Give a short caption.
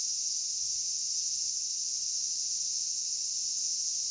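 A steady, high-pitched insect drone, with a faint low hum beneath it and a few faint ticks.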